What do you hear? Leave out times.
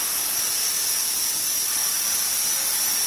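Align T-Rex 450 SE electric RC helicopter hovering.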